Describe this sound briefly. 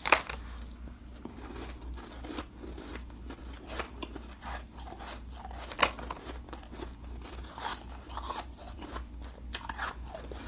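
Close-miked crunching as bites are taken from a clump of refrozen blended ice and chewed: a dense run of crisp crackles and crunches, with two louder crunches in the latter part. A steady low hum lies underneath.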